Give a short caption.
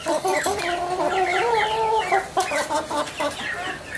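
Chickens, a rooster and two hens, clucking and calling almost without pause: many short clucks, with a few longer drawn-out calls.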